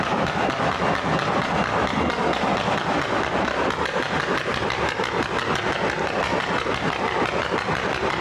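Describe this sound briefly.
Fireworks display: a dense, rapid string of small bangs and crackles throughout.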